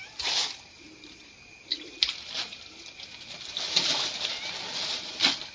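Milk squirting in short jets into a steel pot as a cow is milked by hand: a few spurts at first, then a quicker run of them from about four seconds in.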